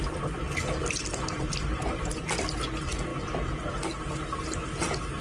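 Tap water running into a bathroom sink in a steady splashing stream, with irregular small splashes as a cat drinks from the flow. It cuts off suddenly near the end.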